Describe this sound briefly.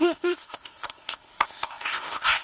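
Close-up chewing and lip-smacking of roast chicken: a dense, irregular run of wet clicks and smacks. It opens with a few short 'mmm' hums of enjoyment that rise and fall in pitch.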